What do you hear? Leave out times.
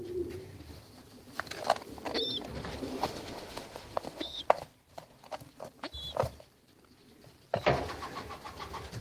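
Pigeons cooing, a low wavering coo that keeps repeating.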